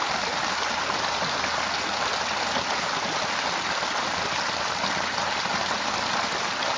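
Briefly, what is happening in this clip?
Glowing wood embers crackling, with sparse sharp pops and ticks.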